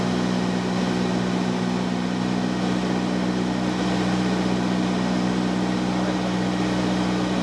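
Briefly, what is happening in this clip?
Cessna 172's piston engine and propeller drone heard from inside the cabin in flight: a loud, steady hum with a strong low tone and a rush of air noise.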